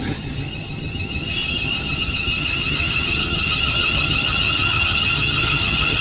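Class 350 Desiro electric multiple unit pulling into the platform, its traction motors giving a steady high-pitched whine that slowly grows louder as it approaches, over a low rumble.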